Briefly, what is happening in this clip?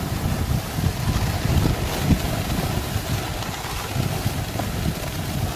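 Wind on the microphone.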